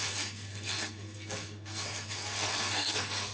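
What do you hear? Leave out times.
A metal ladle knocking and scraping against a cooking pot as thick homemade tomato paste is scooped out.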